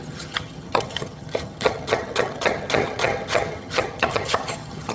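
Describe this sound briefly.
Chef's knife shredding iceberg lettuce on a wooden cutting board.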